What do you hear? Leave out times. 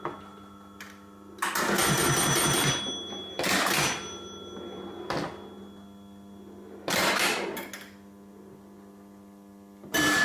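1950 Gottlieb Madison Square Gardens woodrail pinball machine in play.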